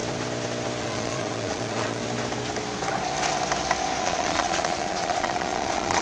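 Aquarium air pump humming steadily, with water bubbling from air-driven sponge filters; faint ticks and splashes from about two and a half seconds in.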